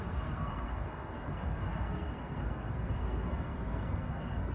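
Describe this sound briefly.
Loaded rock hopper cars rolling slowly over curved street track: a low, steady rumble of the train, with a faint thin high tone that comes and goes.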